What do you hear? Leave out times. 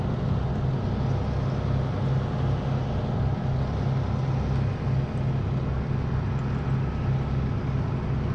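Engine of the crane truck running steadily at a constant speed, a low, evenly pulsing drone.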